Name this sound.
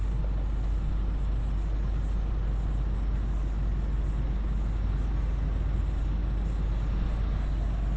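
4WD engine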